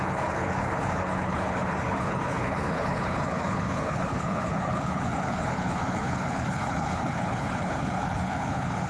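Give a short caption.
Marksan K-BOS MS1200 combine harvester running steadily while it cuts rice: an even engine drone mixed with the noise of the harvesting machinery.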